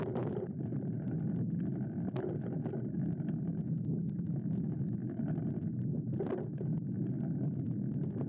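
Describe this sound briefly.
Steady wind rush and rumble on the microphone of a camera carried on a moving mountain bike, with the bike rattling over a dirt trail and occasional knocks from bumps.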